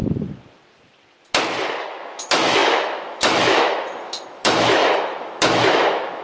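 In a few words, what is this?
pistol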